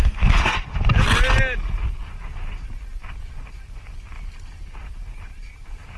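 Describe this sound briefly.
Indistinct voices.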